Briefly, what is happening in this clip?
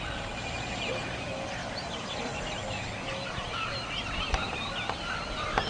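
Chorus of many wild birds calling: overlapping chirps, short trills and repeated descending calls, steady throughout.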